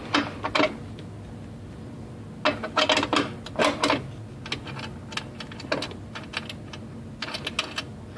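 Rapid metallic clicking and clinking of a small wrench turning the knee-lift adjusting nuts under an industrial sewing machine's oil pan, setting the amount of play in the knee lift. The clicks come in bursts: one at the start, a louder run around two and a half to four seconds in, then fainter scattered clicks.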